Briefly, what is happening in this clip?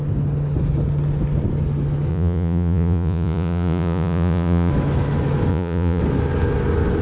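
Wind buffeting the microphone over a steady low motor hum from a fishing boat.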